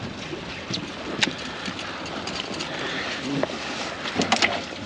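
Steady wind noise on the microphone over water around a wading angler, with a few sharp clicks about a third of the way in and near the end.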